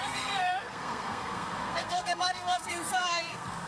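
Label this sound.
traffic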